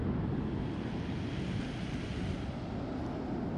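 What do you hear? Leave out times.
Rough Black Sea surf breaking and washing over a pebble beach, a steady rushing hiss with a heavy low rumble, with wind buffeting the microphone.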